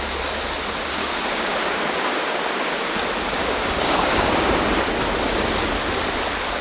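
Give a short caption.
Sea waves washing and swirling over shoreline rocks.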